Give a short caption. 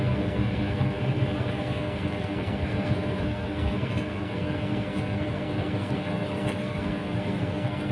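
Steady low mechanical hum, like a running fan, in a small room.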